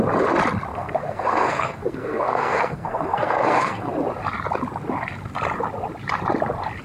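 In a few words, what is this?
footsteps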